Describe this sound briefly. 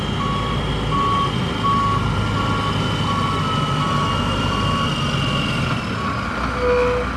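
Tri-axle dump truck backing up.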